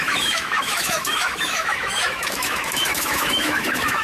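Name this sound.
chickens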